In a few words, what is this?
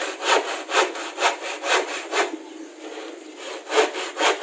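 handsaw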